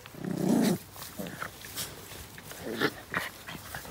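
Dogs jostling together, one giving a short low growl about half a second in, with two briefer dog sounds near the end among light rustles and clicks of them moving in the grass.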